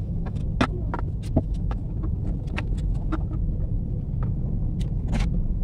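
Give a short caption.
Scattered light clicks and taps of PVC pipe and plastic fittings being handled and fitted together, over a low steady hum.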